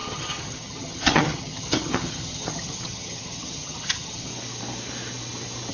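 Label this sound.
oven door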